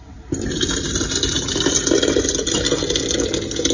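Hot berry drink poured in a steady stream from a saucepan through a strainer into a glass jug, starting about half a second in.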